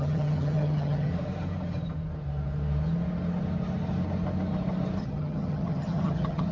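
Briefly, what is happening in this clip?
Komatsu D51PX crawler bulldozer's diesel engine running under load as it pushes soil and rock, its pitch rising and falling as the engine speed changes.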